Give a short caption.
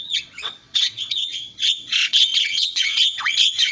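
Javan myna (jalak kebo) singing.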